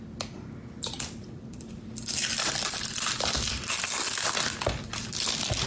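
Plastic wrapping crinkling and tearing as it is peeled off an L.O.L. Surprise toy ball by hand. A few light clicks come first, then steady crinkling starts about two seconds in.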